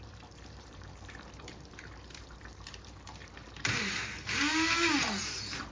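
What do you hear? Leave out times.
Hand-held immersion blender pureeing cooked tomatoes and onions in a pot.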